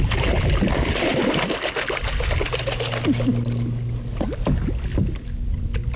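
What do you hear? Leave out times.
A hooked false albacore splashing and thrashing at the surface beside a kayak.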